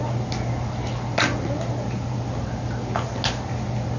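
Four small sharp clicks, the loudest about one and a half seconds in, from a plastic lipstick tube being uncapped and handled, over a steady low hum.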